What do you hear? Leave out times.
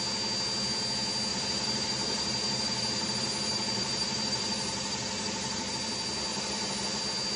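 Beko WRE6512XWWE front-loading washing machine in its spin cycle.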